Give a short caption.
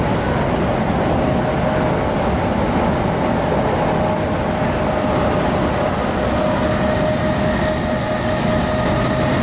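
Class 317 electric multiple unit running at speed, heard from inside the passenger saloon.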